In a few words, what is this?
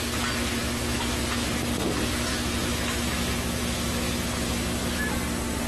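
spatula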